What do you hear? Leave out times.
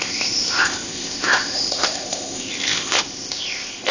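A small flock of chickens feeding.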